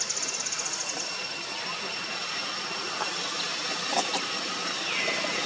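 Steady outdoor background noise with a high, rapidly pulsing insect call about half a second in and a thin high insect whine throughout. A few light clicks near the middle.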